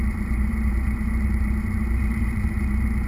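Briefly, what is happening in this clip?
Radio-controlled truck's motor and drivetrain running steadily, picked up close by a camera mounted on the truck, with a constant whine over a low rumble.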